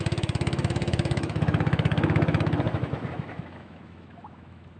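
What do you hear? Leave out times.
Small motor boat's engine running steadily underway.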